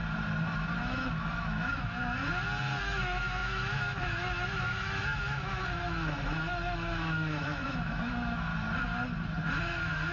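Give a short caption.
Suzuki GSX-R1000 K8 1000 cc inline-four motorcycle engine in a Fićo race car, heard from inside the cabin at racing speed.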